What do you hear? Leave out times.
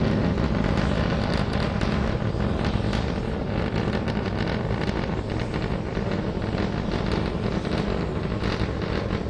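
Starship SN10's three Raptor rocket engines burning during ascent: a steady, loud rocket rumble with a dense crackle running through it.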